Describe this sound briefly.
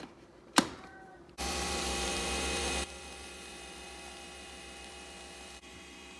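Nespresso Vertuo coffee machine brewing. There are a few sharp clicks and clatters first.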